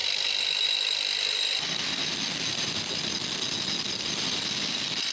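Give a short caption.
Corded rotary hammer drill boring holes into hard rock with a large spiral masonry bit: a loud, steady hammering rattle with a high whine.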